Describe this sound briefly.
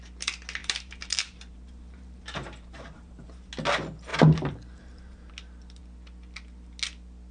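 Close-up eating sounds: shrimp and crab shells being cracked and peeled by hand, with irregular sharp clicks and snaps, and chewing in between.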